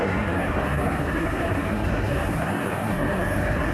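Mercedes-Benz truck's V8 diesel engine running steadily.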